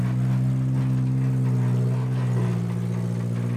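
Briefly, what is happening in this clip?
Off-road 4x4's engine running under changing throttle while crawling, its pitch rising and falling with small blips of revs.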